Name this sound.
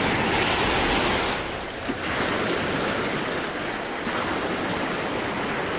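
ocean waves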